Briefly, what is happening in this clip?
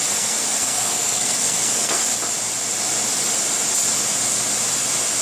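Steady hum and rush of kitchen ventilation, with a few scattered knocks and clicks.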